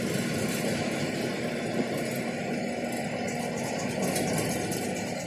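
A luxury coach's engine and road noise heard from the driver's cabin at highway speed: a steady drone with a faint hum in the first half.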